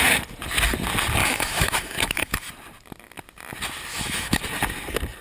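Camera handling noise: rubbing and scuffing on the camera as it is moved about, with several sharp knocks.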